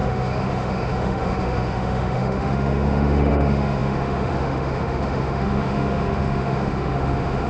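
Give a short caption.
Comco Ikarus C22 ultralight's engine and propeller heard from inside the cockpit, running steadily at reduced power on the approach to a grass strip.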